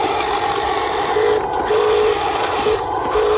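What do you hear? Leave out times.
Radio-controlled toy trucks driving, their small electric motors and plastic gearboxes whining.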